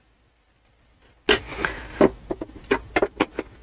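Dead silence for about a second and a half, then a quick run of irregular sharp clicks and brief rustles from hands handling things close to the microphone.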